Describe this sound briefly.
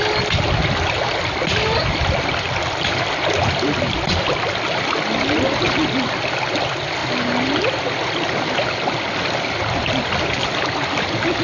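Shallow river running over stones, a steady rush of water.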